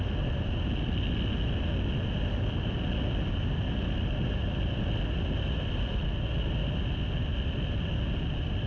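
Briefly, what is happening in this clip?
Motorcycle cruising steadily on the open road: constant wind rush on the microphone with the engine and tyre noise running underneath, holding level without revving or gear changes.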